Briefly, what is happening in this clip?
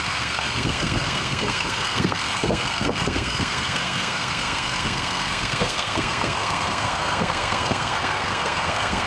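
Pickup truck engine idling steadily.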